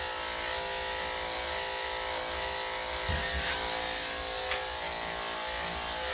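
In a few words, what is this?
dog clippers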